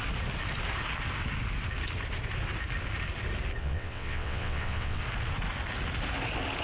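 Wind rumbling on a helmet camera's microphone while a mountain bike rolls fast down a dirt and gravel trail, with the gritty crunch of tyres on loose stones and a couple of sharp clicks from the bike about a half and two seconds in.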